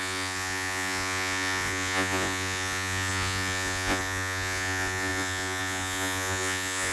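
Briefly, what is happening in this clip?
iRobot Roomba 780 robot vacuum running.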